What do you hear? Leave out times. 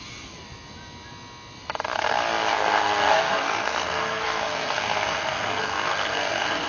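Dremel rotary tool with a sanding drum grinding a notch into a plastic engine cover, a steady high motor whine.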